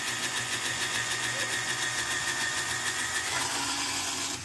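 Black & Decker cordless drill running under load, its twist bit boring through wardrobe board. The motor's note shifts about three and a half seconds in, and it stops near the end, spinning down.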